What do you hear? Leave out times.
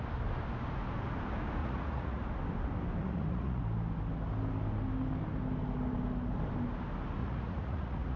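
A car driving at highway speed.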